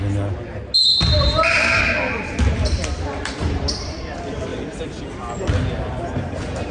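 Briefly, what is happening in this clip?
Basketball game sounds in a large gym: the ball bouncing on the hardwood floor, short high sneaker squeaks and players' and spectators' voices.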